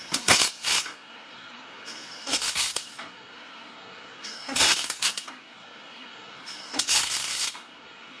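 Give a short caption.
Wire-feed welder arcing on a steel car frame in short stitch welds.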